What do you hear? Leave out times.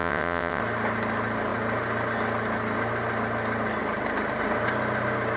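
Ford Transit camper van's engine running steadily at low revs, with no revving.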